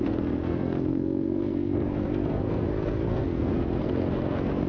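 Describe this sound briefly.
KXD 612 Pro pit bike's four-stroke single-cylinder engine running under way.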